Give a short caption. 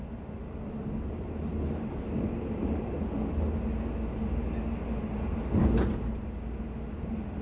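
Running noise inside a sleeper express coach moving at speed: a steady rumble of wheels on rails with a constant low hum.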